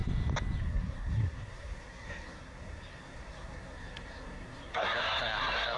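A low rumble that fades after about a second and a half, then near the end a railroad scanner radio comes on with a voice transmission, sounding thin and band-limited.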